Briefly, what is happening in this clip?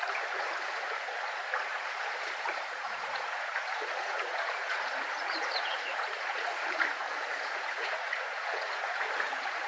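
A shallow brook flowing steadily with a constant babbling rush of water.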